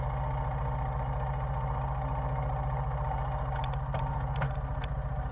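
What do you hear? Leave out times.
ATV engine running at a steady, even pace while the machine travels a rough dirt trail, with scattered sharp clicks and knocks that bunch up late in the stretch.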